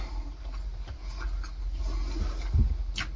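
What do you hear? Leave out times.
A person chewing a bite of andouille sausage close to the microphone: faint, with scattered soft mouth clicks and smacks.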